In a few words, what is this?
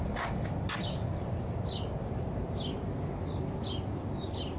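bird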